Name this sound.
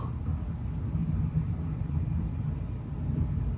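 rumble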